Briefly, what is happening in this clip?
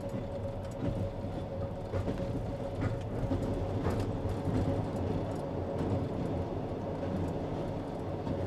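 Steady low rumble of a vehicle under way, with a constant hum tone over it and a few faint clicks.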